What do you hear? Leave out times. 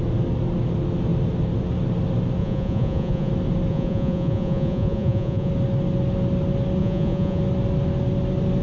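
Mercedes-AMG CLA 45's turbocharged 2.0-litre four-cylinder heard from inside the cabin, pulling hard in a high gear above 200 km/h. Its steady drone rises slowly in pitch without a gear change, over a constant rush of wind and tyre noise.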